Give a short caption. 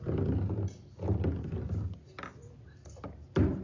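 Hands moving things about on a tabletop: soft handling sounds and a few light clicks.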